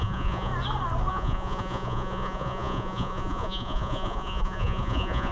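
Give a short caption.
Station platform ambience.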